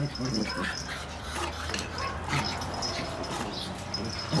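Dogs in the background making short vocal sounds: a couple at the start and again near the end, over a low steady hum.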